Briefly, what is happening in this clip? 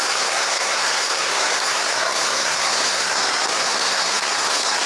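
Heavy rain pouring steadily onto an asphalt street, an even, unbroken hiss.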